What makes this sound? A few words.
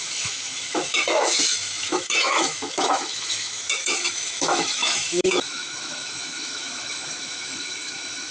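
frying food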